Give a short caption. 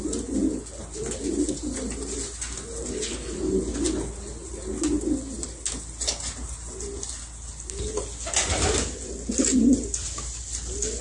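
Domestic pigeons at the nest as a parent feeds two squabs: continuous low, wavering pigeon sounds.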